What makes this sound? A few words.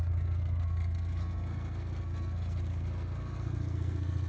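car engine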